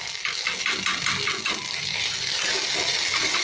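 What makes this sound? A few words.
frying food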